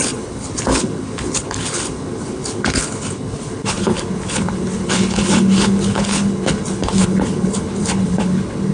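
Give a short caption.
A hand kneading raw ground meat in a plastic dish.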